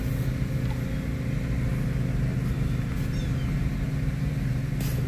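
Vehicle engine and road noise heard from inside the cabin while driving slowly: a steady low hum.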